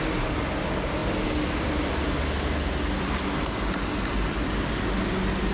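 Steady outdoor traffic noise with no engine clearly starting, and three light clicks in quick succession a little past the middle.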